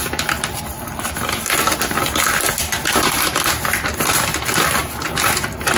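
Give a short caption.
A plastic packet of poppy seed paste crinkling and crackling as a spoon scoops the thick paste out into a glass bowl.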